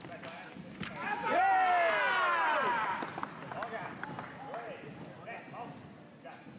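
A person's loud, drawn-out shout, its pitch falling over about a second and a half, with a few sharp knocks just before it and quieter talk after.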